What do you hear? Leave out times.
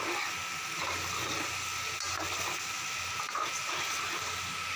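Minced meat and split black gram (urad dal) sizzling in oil in a large aluminium pot while a long metal spoon stirs and scrapes it: a steady sizzle broken by scattered spoon scrapes against the pot. This is the bhuna stage, frying the mixture down after its water has dried off, until the oil separates.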